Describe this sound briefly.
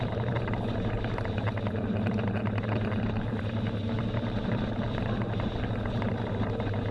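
Kawasaki Z750R's inline-four engine running steadily at cruising revs, heard from the bike-mounted camera with wind noise over it.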